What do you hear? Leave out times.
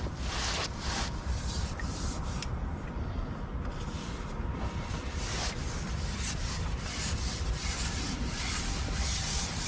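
Rubbing and rustling handling noise in repeated irregular strokes, over a steady low rumble.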